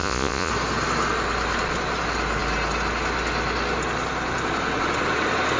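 Truck engine running and road noise heard from inside the cab as the truck turns slowly and pulls onto the road. A low hum under the rumble fades out about two-thirds of the way through.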